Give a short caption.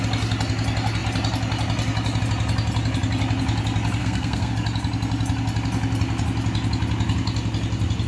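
An engine running steadily, with a fast, even pulsing and a constant low hum.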